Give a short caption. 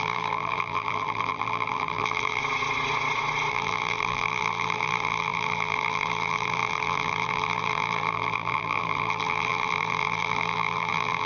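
Motorcycle engine running at steady part throttle through a long, continuous lean, mixed with wind and road noise at a camera mounted low by the footpeg.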